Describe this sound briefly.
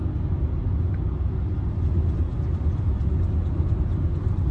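Steady low rumble of a vehicle travelling on a highway, the road and engine noise heard from inside the cabin.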